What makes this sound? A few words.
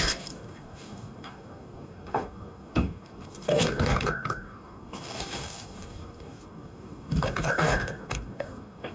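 blender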